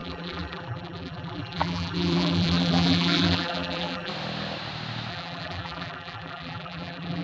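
A single sharp click of a croquet mallet striking a ball about one and a half seconds in. Under it, a louder engine-like hum with a hiss swells to a peak around three seconds in and then fades.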